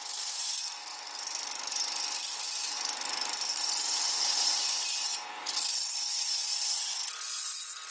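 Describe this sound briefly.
Wood lathe spinning a bamboo section while a hand-held turning tool cuts away its green skin: a steady hiss and scrape of cutting over the lathe motor's whine. There are several brief breaks as the tool eases off the work.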